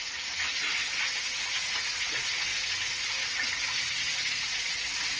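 Food frying in hot oil in a wok: a steady crackling sizzle, with a sharper click about half a second in.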